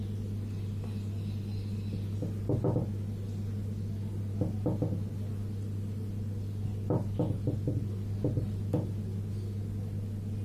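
Tan paper or fabric pieces and a cloth face mask being handled and fitted together on a table. Short clusters of rustles and light taps come about two and a half seconds in, about four and a half seconds in, and several more later on. A steady low hum sits underneath throughout.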